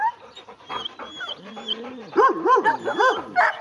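A dog whining and crying: a drawn-out whine a little over a second in, then a quick run of four or five rising-and-falling cries near the end.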